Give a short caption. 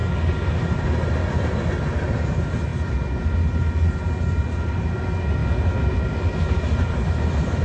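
Freight train cars rolling past a grade crossing with a heavy low rumble.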